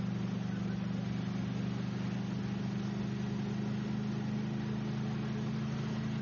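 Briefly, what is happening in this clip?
Tow boat's engine running steadily at speed, heard from on board.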